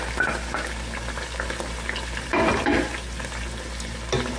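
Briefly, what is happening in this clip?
Onions and salted fish sizzling in hot oil in a large pot, while a wooden spoon stirs them and knocks against the pot now and then.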